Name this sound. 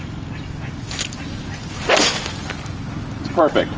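impact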